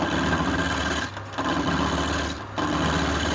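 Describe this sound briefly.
Wood lathe running with a steady motor hum while a hand-held chisel scrapes and cuts into the spinning wooden blank. The cutting noise breaks off and resumes in short, uneven strokes as the tool is worked against the wood.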